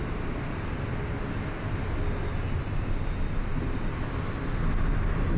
next to Guggenheim Bilbao - next to Guggenheim Bilbao (schuettelgrat)
next to Guggenheim Bilbao, under the motorway at noon
Bilbao, Spain, 23 August 2010